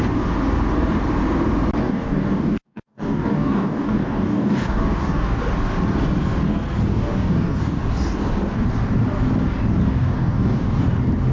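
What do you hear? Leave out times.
Diesel railcar running along the line, heard from inside the driver's cab: a steady drone of engine and wheels on the rails.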